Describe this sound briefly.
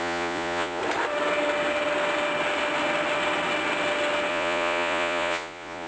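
Colchester Mascot lathe's geared headstock and spindle running with a steady gear whine.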